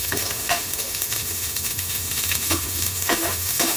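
Chopped ginger, garlic and green chillies sizzling in hot oil in a pan, stirred with a spatula that scrapes and taps against the pan several times.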